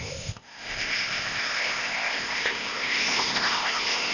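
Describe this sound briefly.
Food sizzling in a hot pan while a spoon stirs and scrapes through it, with scattered clicks of the spoon on the pan.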